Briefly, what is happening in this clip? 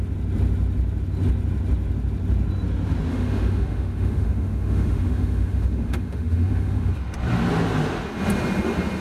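Sigma 11 racing car's engine running at low speed and idling, heard from inside the cockpit, with a steady low note as the car crawls to a stop.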